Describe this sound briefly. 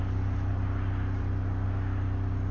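An engine idling steadily with an even low hum.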